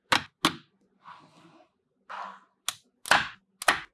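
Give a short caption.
Small magnetic balls clicking sharply as they snap together and are pressed into place, many clicks at an uneven pace. There are a few short stretches of rustling as the strips of balls are handled.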